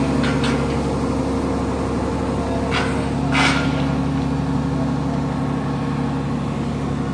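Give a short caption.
Crane engine running steadily with an even hum.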